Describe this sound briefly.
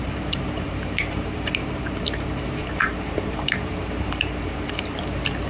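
Small dog chewing and licking, with scattered soft wet smacks and clicks, a few of them sharper, over a steady low hum.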